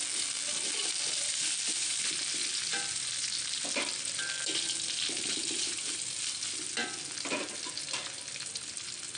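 Sliced onions and chillies sizzling in oil in a steel wok while a slotted metal spatula stirs them. The steady frying hiss is broken by several sharp clicks and scrapes of the spatula against the pan.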